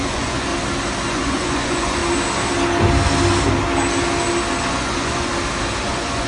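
Mimaki Tiger direct-sublimation textile printer running: a steady mechanical hum and whir with a faint held tone. The noise swells briefly, with more low rumble, about two and a half seconds in.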